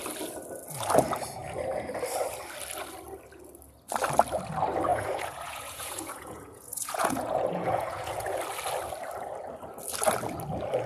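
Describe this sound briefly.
A paddle stroking through lake water beside a paddleboard: splashing and dripping at each stroke.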